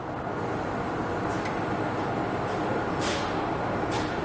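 Doucet PMCT-HD stroke belt sander running: a steady whir of its abrasive belt turning over the pulleys, with a faint hum. Brief hissing swishes come about three and four seconds in.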